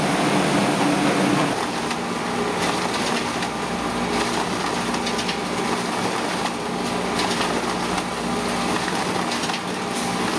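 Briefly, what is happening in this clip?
Die cutting machine running: a steady, loud mechanical clatter and hum.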